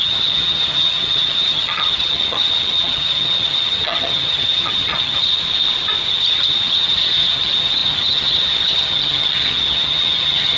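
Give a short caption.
Insects in the surrounding forest trill in a steady, unbroken high-pitched chorus.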